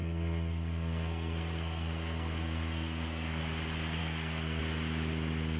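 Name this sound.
engine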